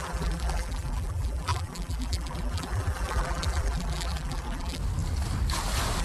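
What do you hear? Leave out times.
Sea surf washing over the shallows, with a low wind rumble on the microphone.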